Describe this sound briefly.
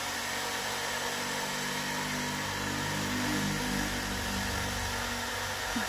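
Electric drill boring into a wall.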